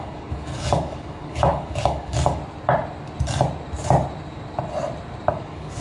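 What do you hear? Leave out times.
Chef's knife chopping garlic and slicing red onion on a wooden cutting board: irregular sharp knife strikes on the board, in runs of quick strokes with short pauses.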